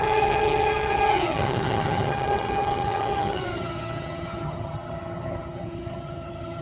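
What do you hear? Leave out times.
Radio-controlled speedboat's motor giving a high, steady whine at speed.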